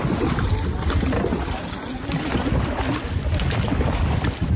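Wind buffeting the microphone aboard a dragon boat on open water, over a steady rush of water, with scattered light knocks.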